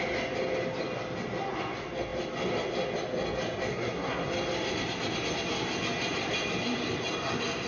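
Film soundtrack played back from a screen and picked up in the room: rhythmic metallic rasping of a hacksaw worked back and forth against a steel chain.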